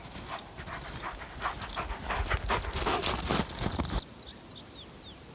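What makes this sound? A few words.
footsteps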